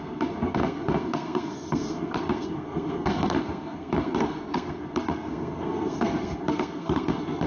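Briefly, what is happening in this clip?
Fireworks display: shells bursting overhead.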